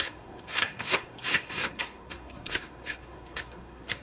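Packard shutter mechanism worked by hand: about a dozen irregular clicks and short scrapes as it catches, which the repairer puts down to a pin jamming up.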